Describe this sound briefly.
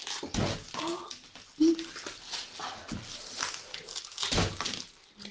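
Close-miked crunching and chewing of a raw broccoli head bitten without hands: a steady run of short crisp snaps, with breaths and a few short grunts between bites.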